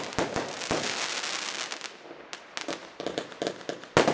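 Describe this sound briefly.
A 200-shot, 20 mm consumer fireworks cake (Earth Tremor) firing in rapid succession: launches and bursting reports one after another, at times merging into a dense, continuous rush.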